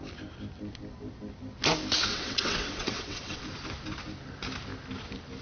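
A bow shot at a deer: one sharp, loud snap of the bowstring as the arrow is released about one and a half seconds in, followed by a second or so of rustling and a fainter sharp click about a second later.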